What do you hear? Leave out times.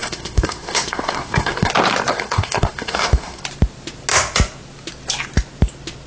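Kitchen prep sounds: plastic film peeled from a meat tray with crinkling, frying mix shaken from its bag into a glass bowl, and glass bowls knocked on a wooden chopping board in a run of sharp clicks and knocks.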